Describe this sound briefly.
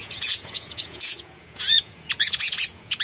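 Male olive-backed sunbird (sogon) singing.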